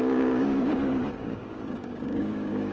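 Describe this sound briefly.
KTM dirt bike's engine revving up and down again and again as the throttle is worked over a rocky climb.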